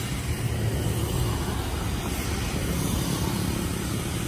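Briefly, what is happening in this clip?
Road traffic.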